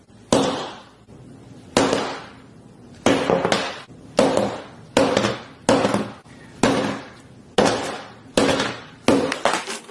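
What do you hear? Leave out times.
A hammer striking a Samsung Galaxy S10 Plus again and again, cracking and shattering its glass screen.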